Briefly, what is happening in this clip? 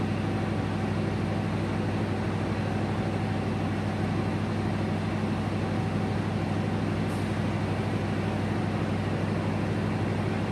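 Diesel-electric locomotive (KAI CC 206) engine running with a steady low hum as the locomotive moves slowly along the station track. Two short high squeals come early, and two sharp clicks come later.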